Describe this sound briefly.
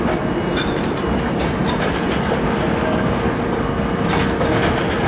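Battery-electric shunting locomotive and flat wagons rolling slowly over yard track, a rumble with clicks and clanks that grows louder as they draw near.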